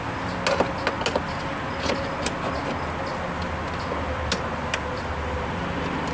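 Small sharp clicks and taps of a Phillips screwdriver and a small screw against the plastic radio bezel and dash trim: a quick cluster of several about half a second in, a few single ones after, and a sharper click about two-thirds of the way through.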